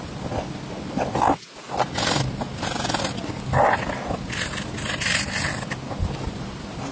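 Felt tip of an acrylic paint marker scratching across paper in short colouring strokes, faint, with two louder strokes about one and a half seconds in and again near four seconds.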